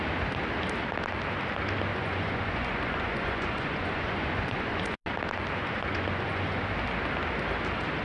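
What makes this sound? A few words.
rain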